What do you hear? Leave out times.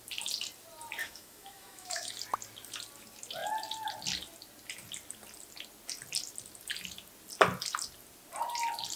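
A wooden spoon stirring thick, creamy shell-pasta mac and cheese in a ceramic baking dish: irregular wet, sticky stirring noises and light knocks against the dish.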